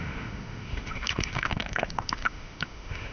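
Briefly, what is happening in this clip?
Water sloshing and splashing against a camera held at the surface as it bobs in and out of the water.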